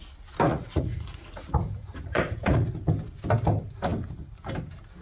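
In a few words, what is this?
shock absorber bolt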